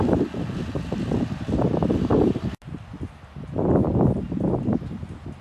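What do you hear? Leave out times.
Wind buffeting the microphone in irregular gusts.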